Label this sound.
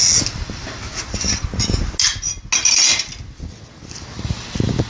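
glass cutter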